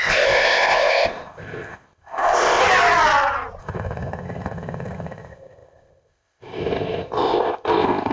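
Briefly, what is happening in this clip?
Wild animal calls one after another.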